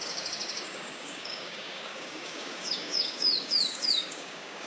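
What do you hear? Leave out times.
Outdoor birdsong: a songbird repeating runs of quick, high, falling notes over a steady outdoor hiss.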